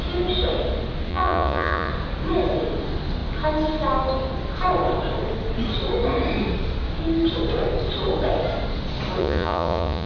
Tainan Station, East Dist., Tainan City - Station Message Broadcast
At the station platform, Station Message Broadcast